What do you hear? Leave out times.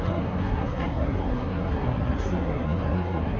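Steady low drone of a large bulk carrier's diesel machinery as the ship moves slowly past at close range, an even rumble with a deep hum under it.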